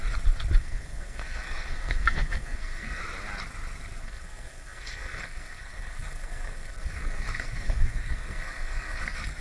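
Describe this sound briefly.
Choppy lake water splashing and sloshing in the shallows in irregular swells, over a low rumble of storm wind against the microphone.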